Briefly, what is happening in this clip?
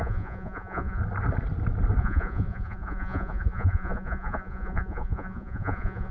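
Strong wind buffeting the microphone, with choppy water splashing and rushing along a kayak's hull as it moves through the chop. It gusts unevenly throughout, with no let-up.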